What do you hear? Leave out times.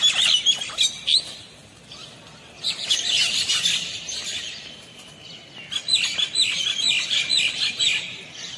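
A crowd of small birds chirping together in a dense, rapid, high-pitched chatter.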